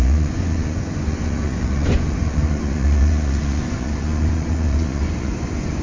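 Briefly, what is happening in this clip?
Steady low rumble of road traffic.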